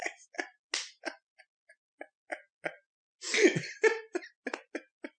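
A man laughing silently and breathlessly: short wheezy gasps and snorts about three or four a second, with one louder burst of laughter about three seconds in.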